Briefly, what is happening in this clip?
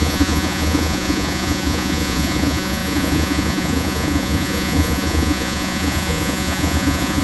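Agusta AW109 Power twin-turbine helicopter running on the helipad with rotors turning, a steady low rotor hum under a high turbine whine.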